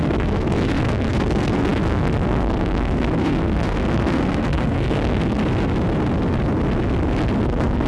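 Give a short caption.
Honda NC700's 670 cc parallel-twin engine running steadily as the bike is ridden along a gravel track, under heavy wind buffeting on the microphone.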